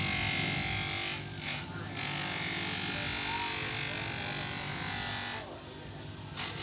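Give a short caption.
A bench-motor buffing wheel running with a steady hum, with a loud hissing rub as a wooden kukri scabbard is pressed against it for polishing.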